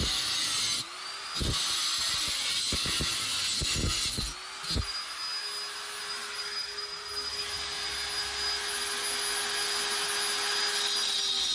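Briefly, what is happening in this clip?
Electric motor spinning up sharply and running at a steady high whine.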